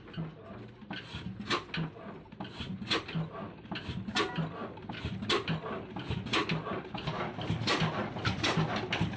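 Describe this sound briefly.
Old 22 HP single-cylinder horizontal diesel engine with a heavy flywheel firing just after starting, one sharp knocking beat per firing stroke.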